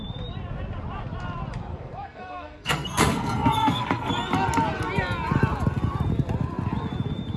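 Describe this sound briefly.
Spectators shouting and cheering as a horse race runs.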